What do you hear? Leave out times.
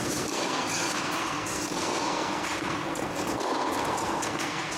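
Tennis rally on a clay court: racket strikes on the ball and ball bounces, heard as repeated thuds over a steady background noise in a large hall.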